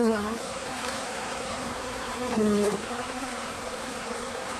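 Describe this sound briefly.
A honeybee swarm buzzing steadily as it is disturbed from its cluster and raked into a hive box.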